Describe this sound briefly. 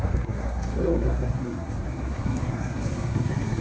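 Background chatter of people in an open-air market over a steady low rumble.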